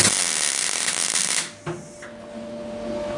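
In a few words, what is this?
gas torch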